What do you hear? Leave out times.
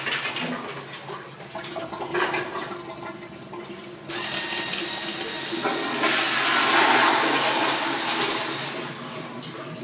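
Sensor-activated automatic toilet flushing.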